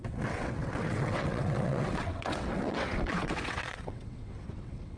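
Skateboard rolling over coarse asphalt with a gritty rattle, with a couple of sharp clacks of the board near the middle; the rolling stops about four seconds in.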